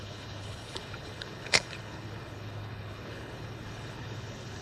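Spinning reel working during a cast: a few faint ticks, then one sharp click about two seconds in as the bail snaps shut. A steady low background noise runs underneath.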